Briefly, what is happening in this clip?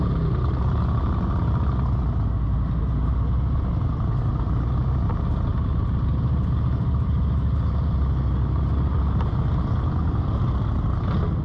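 Harley-Davidson V-twin motorcycles at slow riding speed, a steady low rumble, with a few short revs rising and falling.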